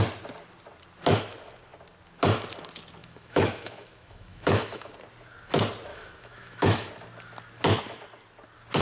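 Heavy, thick-bladed Schrade bolo machete chopping into a standing tree trunk: nine steady blows, about one a second, each a sharp chunk of steel biting into wood.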